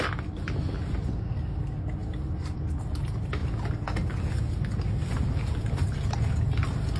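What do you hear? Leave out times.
Dogs chewing and crunching treats, with a few sharp clicks, over the steady low rumble of a small shuttle bus's engine.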